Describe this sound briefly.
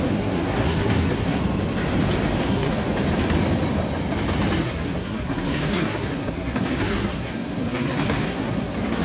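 Freight train cars (covered hoppers and tank cars) rolling past with a steady rumble.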